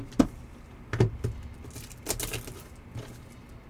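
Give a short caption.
Hands handling a trading-card box and its plastic wrap.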